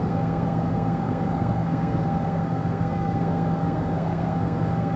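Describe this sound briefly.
Steady low hum with a thin, constant higher tone inside a car's cabin, unchanging throughout.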